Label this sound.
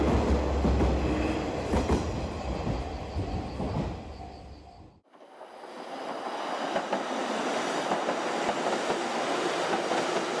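diesel train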